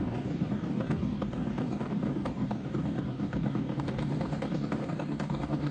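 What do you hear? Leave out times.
Semi truck's diesel engine working hard under load while pulling a weight-transfer sled.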